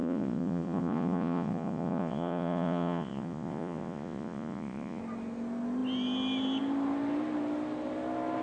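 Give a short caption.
Rally car engine accelerating hard through the gears.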